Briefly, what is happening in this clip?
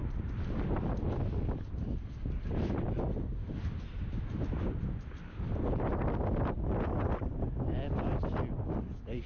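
Wind buffeting the camera's microphone, a heavy continuous low rumble that swells and drops, with the camera-holder's footsteps on the pavement as he walks.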